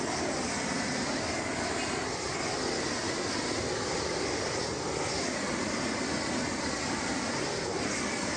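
Handheld gas blowtorch burning with a loud, steady rush of flame as it is played over the skin of whole spit-roasted pigs to crisp it.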